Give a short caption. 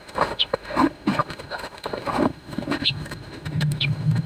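Light irregular clicks and taps of thin bamboo sticks being handled and fitted into a bamboo bird-cage frame.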